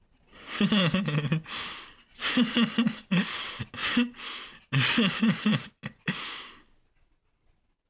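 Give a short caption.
Small terrier-type dog panting hard in quick rhythmic runs of breaths while humping a blanket.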